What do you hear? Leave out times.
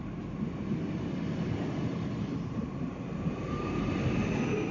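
A Twindexx double-deck electric multiple unit runs past along the platform. High whining tones slowly shift in pitch over the rumble of its wheels on the rails.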